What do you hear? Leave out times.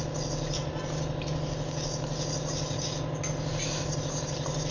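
Wire whisk stirring a dry flour and semolina mix in a stainless steel bowl: soft scraping with light clinks of the wires against the steel. A steady low hum runs underneath.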